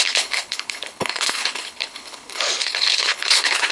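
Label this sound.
gift wrap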